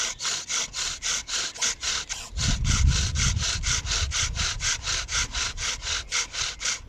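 Bow drill at work: the wooden spindle grinding in the burned-in notch of a dry wooden hearth board as the paracord-strung bow is sawn back and forth, a rapid rasping of about four strokes a second that stops suddenly near the end. The hearth has been broken in, and the speaker says its sound changes completely once that is done. A low rumble comes in about two and a half seconds in.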